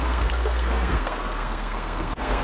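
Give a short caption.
Fast river current rushing through rapids around a kayak, a loud, steady hiss of moving water with a low rumble underneath.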